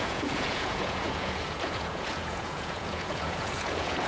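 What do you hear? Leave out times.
Wind buffeting the microphone over the steady rush of a shallow creek.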